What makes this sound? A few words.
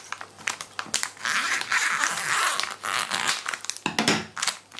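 plastic bag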